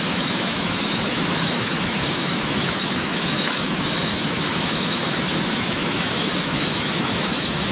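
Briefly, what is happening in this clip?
River water rushing steadily over stones, an even, unbroken hiss.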